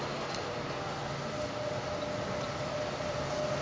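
A low-floor city tram comes along snow-covered street track toward the listener, its running noise growing louder as it nears. A steady whine sets in about a second in.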